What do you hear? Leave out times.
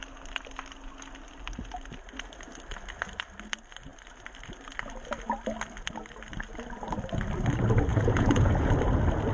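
Underwater ambience heard through a submerged camera: a constant crackle of many small clicks.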